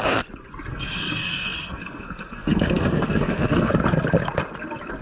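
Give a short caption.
Scuba diver breathing through an open-circuit regulator, heard underwater: short hissing inhalations alternate with longer low, rumbling bubbling exhalations, several slow breath cycles. A few sharp clicks from the gear come in between.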